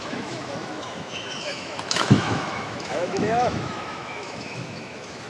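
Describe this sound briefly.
Badminton rally: rackets hitting the shuttlecock in sharp, quick strokes. A loud burst of crowd cheering follows the winning point and cuts off abruptly. Later a long swell of crowd cheering and shouting runs through the next rally.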